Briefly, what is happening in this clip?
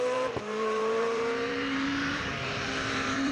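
Rally cars passing one after another at full speed, engines revving hard, pitch climbing and falling with each gear change and lift-off.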